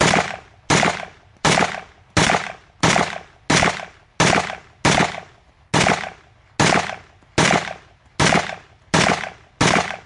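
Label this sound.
rifle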